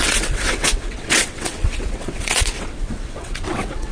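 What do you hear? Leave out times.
Large fresh green leaves crinkling and rustling in irregular handfuls as they are folded and tucked over a basket of soybeans, wrapping them to ferment into kinema.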